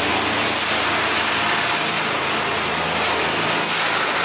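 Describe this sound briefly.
Plasser & Theurer 09-32 tamping machine running at work: a steady diesel and hydraulic drone with scattered short clanks of its tamping gear over the ballast.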